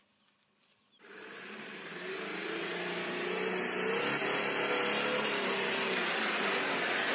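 Toyota Fortuner's 3.0 D-4D diesel engine revving hard under load as the 4x4 climbs a sandy off-road slope, its pitch wavering. It starts suddenly about a second in and keeps growing louder.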